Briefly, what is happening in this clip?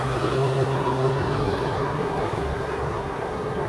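Steady city traffic noise.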